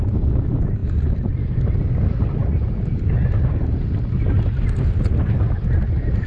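Wind buffeting the microphone of a handlebar-mounted camera on a mountain bike running fast over a dusty dirt trail, with frequent small clicks and clatters from the tyres on loose gravel and the bike rattling. The rider is coasting, not pedalling.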